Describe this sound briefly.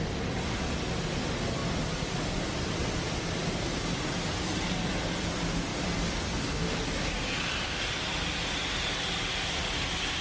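Steam locomotive rolling slowly in with its cylinder cocks open, hissing steam steadily over a low rumble from the train.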